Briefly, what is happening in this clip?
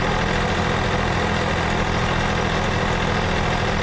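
John Deere tractor's diesel engine running steadily under way, heard close up from the tractor seat, its pitch and loudness holding even.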